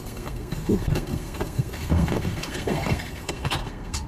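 Irregular clicks and knocks from hands handling the metal pump head and plastic housing of a dismantled electric pressure washer during repair, with a louder knock about two seconds in and a sharp click near the end.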